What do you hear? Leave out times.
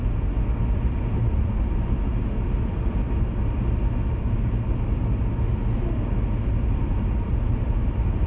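Car driving at a steady speed, heard from inside the cabin: an even, deep noise of tyres, wind and engine that holds constant throughout.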